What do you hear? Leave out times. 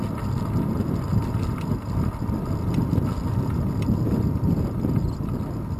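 Wind rushing over the microphone of a handlebar-mounted camera on a moving bicycle, with road rumble.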